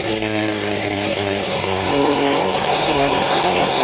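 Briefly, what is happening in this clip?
Pneumatic air chisel hammering steadily on the steel stator of a small electric motor, shearing off the copper windings.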